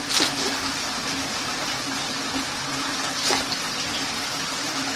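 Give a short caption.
Steady rush of running water in a concrete tank, with a low steady hum underneath. Three short sharp sounds cut through it.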